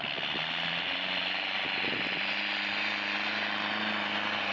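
Old farm tractor's diesel engine running hard under load with a fast, even knocking beat; its pitch rises about two seconds in as it accelerates.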